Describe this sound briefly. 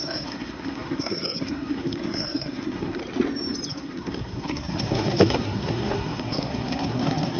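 Pedal-powered tricycle (pedicab) rolling along a concrete road.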